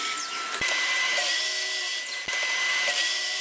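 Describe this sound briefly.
Sliding miter saw crosscutting white oak boards: the motor whines up, cuts and winds down in several short cuts one after another.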